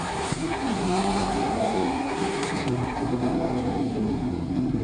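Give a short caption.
Car engines revving hard up and down with high tyre squeal and skidding as a car does a smoky burnout.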